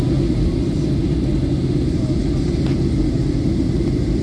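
Steady, loud low rumble of an airliner cabin in flight, engine and air noise without a break.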